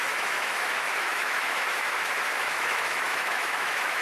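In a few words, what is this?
audience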